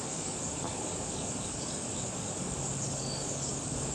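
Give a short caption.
Steady high-pitched insect chorus.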